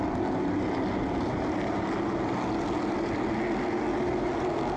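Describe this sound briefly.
The field of NASCAR Cup stock cars' V8 engines running together as the pack circulates the track: a loud, steady drone.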